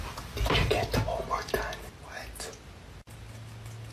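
A person whispering faintly for about the first two seconds.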